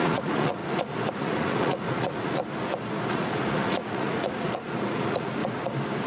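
Chinese cleaver chopping snow peas into strips on a wooden cutting board: a string of sharp knocks of the blade on the board, unevenly spaced at first and quickening to about four or five a second near the end.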